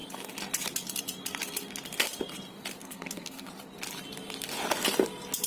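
A plastic postal mailer bag crinkling and rustling irregularly as hands open it and pull out a wrapped box, a little louder near the end.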